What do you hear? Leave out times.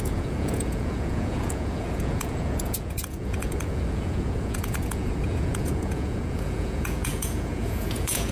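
Scattered light metallic clicks and clinks of a Caterpillar 3406C piston, wrist pin and connecting rod being handled and fitted together, over a steady low rumble.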